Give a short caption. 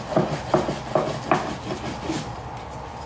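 Wooden rolling pin rolling dumpling wrappers on a wooden board.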